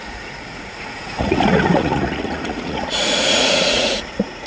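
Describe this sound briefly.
Scuba diver breathing through a regulator: a hiss on each inhale and a rush of exhaust bubbles on each exhale.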